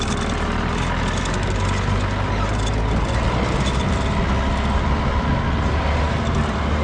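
Off-road vehicle's engine running as it drives over a rough, stony track, with rapid rattling and knocking from the body over the rocks, most of it in the first half.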